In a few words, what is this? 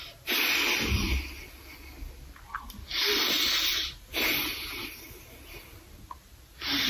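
breathing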